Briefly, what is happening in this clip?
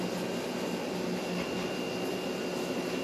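Steady mechanical hum of a small motor, like a room fan or air conditioner.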